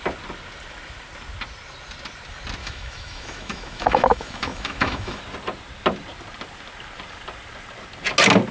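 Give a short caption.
A few scattered knocks and clunks of gear against an aluminum jon boat as fiber dip bait is worked onto a hook with a stick in a bucket.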